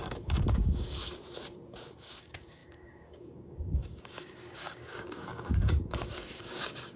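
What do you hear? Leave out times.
Paper rustling and sliding as printed sheets and a thank-you card are handled and folded, with a few low thumps.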